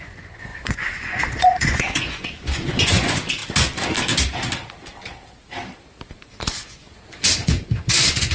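A bull terrier scrabbling and rustling in a wicker basket bed and its cushion, with irregular scratches and knocks.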